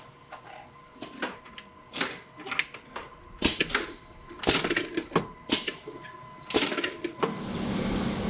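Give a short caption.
Irregular sharp plastic and metal clicks and clacks from a motorcycle helmet being fitted to a pneumatic test rig, over a faint steady whine.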